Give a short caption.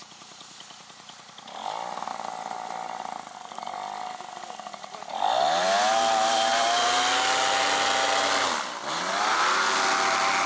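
Paramotor engine and propeller on a takeoff.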